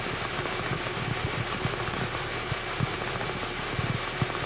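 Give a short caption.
Cessna 172's single piston engine and propeller running steadily at low idle power, heard from inside the cockpit.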